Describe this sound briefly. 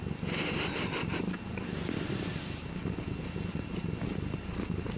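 A cat purring steadily, a low fluttering rumble close to the microphone.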